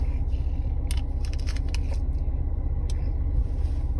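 Steady low rumble of a car's cabin, with a few light clicks and rustles, mostly between one and two seconds in and once more around three seconds.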